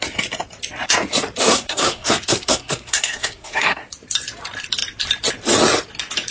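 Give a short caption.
Noodles being slurped from a cup of instant rice noodles.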